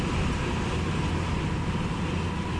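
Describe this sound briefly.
Steady drone of a Renault Magnum truck's diesel engine and road noise, heard from inside the cab while cruising on the motorway, with a faint thin whine held at one pitch.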